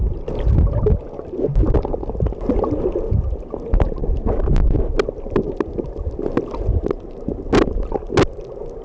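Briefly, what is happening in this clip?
Muffled underwater rumble and sloshing picked up by a submerged camera, with many irregular sharp clicks and knocks.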